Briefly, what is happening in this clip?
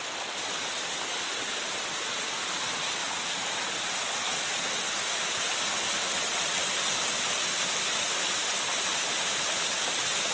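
Shallow jungle stream rushing over rocks and small rapids.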